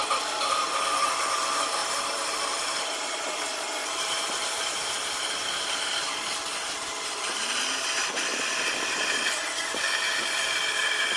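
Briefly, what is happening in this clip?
Band saw cutting a curve through a thick wooden slab, the blade running steadily through the wood.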